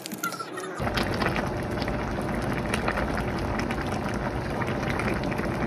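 Jjamppong (spicy seafood noodle soup) boiling in a metal pot on a ceramic cooktop, a steady dense bubbling and crackling that starts about half a second in, as the soup is brought back up to the boil.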